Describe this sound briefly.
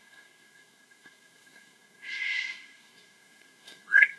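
Small dogs making several short breathy huffs.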